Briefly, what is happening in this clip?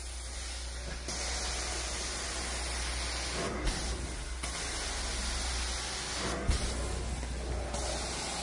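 Hot-water extraction carpet-cleaning wand drawn across carpet, sucking and spraying with a steady hiss of air and water over a low machine hum.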